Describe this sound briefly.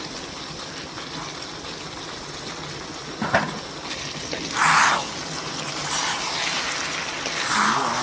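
Snow peas and beef stir-frying in a pan: a steady sizzle, with a few louder strokes as the food is tossed.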